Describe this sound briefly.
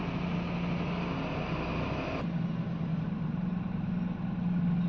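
Heavy diesel dump truck engine running steadily, a low hum under a rumbling, dusty road noise. The sound changes abruptly at a few points.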